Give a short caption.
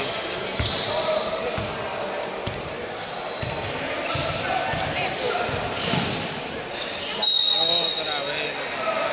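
Basketball game in an echoing gym: the ball bouncing on the court amid spectators' voices and shouts.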